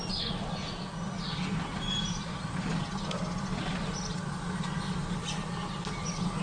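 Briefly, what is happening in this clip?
Outdoor background sound: a steady low rumble.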